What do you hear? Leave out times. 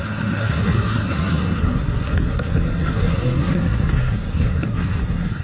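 A motorcycle riding through town traffic, its engine running under a steady rumble of road and wind noise.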